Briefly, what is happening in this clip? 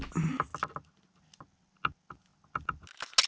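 Hands crimping insulated spade connectors onto wire with multitool crimping pliers, with the parts being handled on a tabletop: a few soft knocks.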